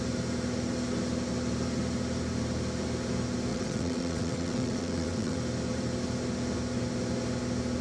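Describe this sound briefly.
Light aircraft's engine and propeller droning steadily in flight, heard from inside the cabin. The pitch holds even throughout.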